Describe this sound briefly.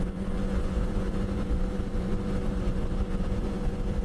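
Yamaha R1 sportbike's inline-four engine running at steady cruising revs.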